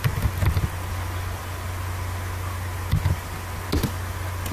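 Computer keyboard keystrokes: a quick run of several key clicks about half a second in, then two single sharp clicks near the end, over a low steady hum.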